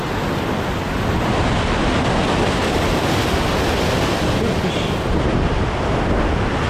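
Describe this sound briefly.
Ocean surf washing and surging over a sandstone rock platform, a steady rush of water, with wind buffeting the microphone.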